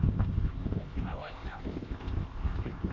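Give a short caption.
Wind buffeting the microphone in gusts.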